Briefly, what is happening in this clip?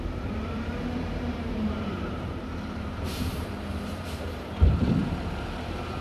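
Mack garbage truck with a McNeilus front loader pulling in.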